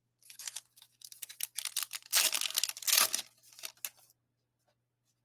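Plastic wrapper of a Topps Holiday baseball card pack crinkling and being torn open by hand: a flurry of crackles, loudest in a stretch a little past the middle, that dies away about three and a half seconds in.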